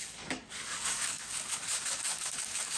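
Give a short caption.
A shaker jar of garlic pepper seasoning shaken over a beef roast.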